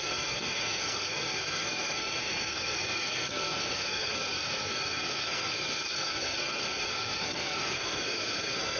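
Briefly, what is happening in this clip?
Steady hiss of a pressure-burner heater burning.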